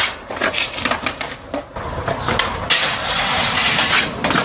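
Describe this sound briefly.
Skateboard wheels rolling over rough pavement, a steady rough hiss broken by many sharp clacks and knocks.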